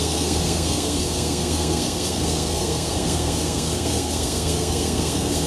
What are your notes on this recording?
Air-conditioning noise, Cicadas cry, Zoom H2n MS+XY